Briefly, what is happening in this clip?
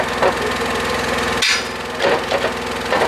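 A truck engine runs steadily.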